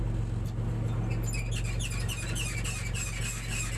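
Fishing boat's engine running with a steady low hum. From about one and a half seconds in, a rapid run of high, squeaky chirps, several a second, sounds over it.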